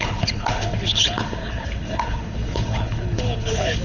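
Pickleball rally: paddles hitting the hard plastic ball, five sharp pops in under three seconds.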